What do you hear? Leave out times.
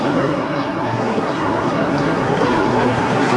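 A car driving up, its engine and tyre noise growing steadily louder as it approaches, with a few faint bird chirps early on.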